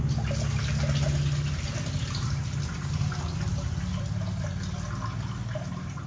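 Kitchen tap running into a metal pressure cooker pot, water splashing and draining off as cut chicken gizzards are rinsed in it, over a steady low hum.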